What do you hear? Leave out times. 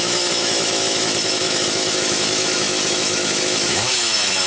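McCulloch Super Pro 80 chainsaw's two-stroke engine running after a top-end rebuild with a new piston, first settling and running steadily.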